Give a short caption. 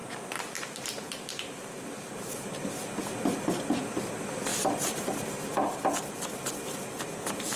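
Hands peeling a clear plastic film off a wooden panel and rubbing over the wood, with crinkling plastic and paper and scattered sharp clicks.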